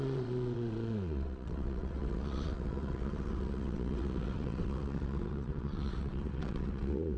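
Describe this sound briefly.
Kawasaki ZX10R's inline-four engine pulling away.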